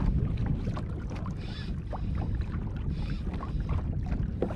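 Wind buffeting the microphone in a steady low rumble on an open kayak, with a few light knocks.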